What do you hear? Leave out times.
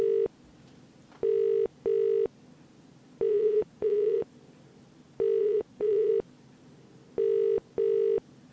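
British telephone ringback tone.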